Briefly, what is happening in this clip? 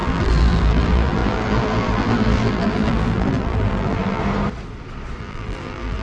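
A motor vehicle's engine running steadily with a deep hum.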